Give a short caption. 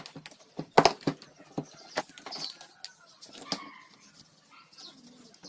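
Irregular metallic clinks, taps and knocks of bolts, tools and engine parts being handled while a 100cc motorcycle engine is taken apart, with rustling in between.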